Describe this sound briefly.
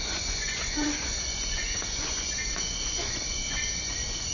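Steady, high-pitched insect chorus of a tropical forest, several tones layered together.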